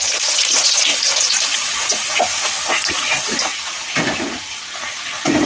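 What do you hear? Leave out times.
Puris sizzling as they deep-fry in hot oil in a kadai, pressed and turned with a slotted spoon.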